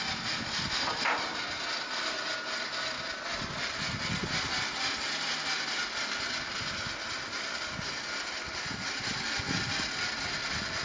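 Truck engine running to power the Switch-N-Go hydraulic hoist as it lowers a steel container body to the ground, with a steady whine over the engine. A short sharp metallic sound comes about a second in.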